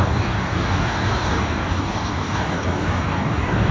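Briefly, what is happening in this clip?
Distant rumble of an Airbus A321 jet airliner's engines climbing out after takeoff, a steady low roar.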